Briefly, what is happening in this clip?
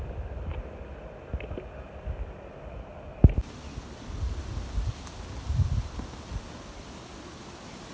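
Outdoor ambience with low rumbling wind on the microphone and scattered handling knocks.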